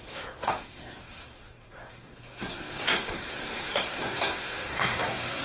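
A few sharp clicks and knocks of metal parts and tools being handled on a workbench. From about two seconds in, a steady whirring hiss of an electric motor with a low hum sets in and keeps going.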